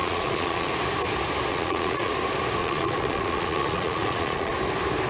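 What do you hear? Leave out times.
Propane weed-burner torch burning steadily, a loud, even rushing sound, as its flame is played along a timber beam to scorch the surface.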